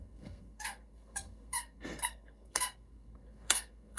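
Squeaker in a plush sloth chew toy squeaking as a dog chews it: about seven short, high squeaks at uneven intervals.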